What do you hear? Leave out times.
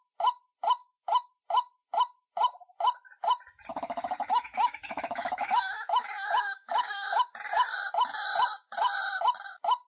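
White-breasted waterhen (kareo padi) calls played as a bird lure through a small speaker.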